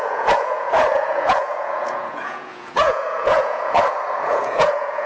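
A dog barking loudly in two runs of about four barks each, the second run starting about two and a half seconds in.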